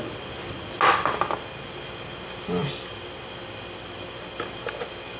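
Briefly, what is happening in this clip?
A small plastic glue bottle set down on a wooden craft board.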